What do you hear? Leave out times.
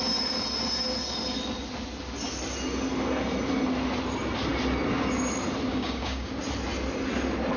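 JR Freight EF210 electric locomotive passing.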